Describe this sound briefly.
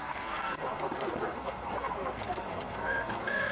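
A flock of chickens clucking and squawking, with short calls overlapping.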